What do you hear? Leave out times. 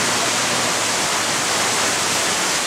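Small artificial rock-garden waterfall, its water splashing steadily over the stones into a pool.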